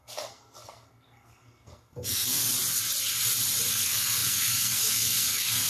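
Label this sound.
water tap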